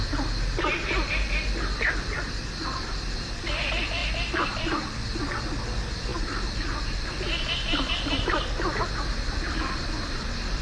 Frogs sound
Binaural recordings
Sony PCM D100+ Soundman OKM II
Puli Township, 桃米巷29-6號, 29 April 2015